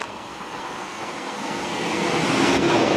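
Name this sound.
freight train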